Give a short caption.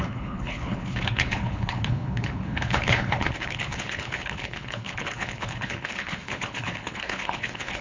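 A metal fork clinking and scraping against a ceramic bowl in quick, repeated strokes, mashing potatoes.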